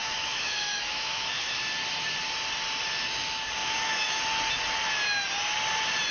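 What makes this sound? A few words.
hammer and router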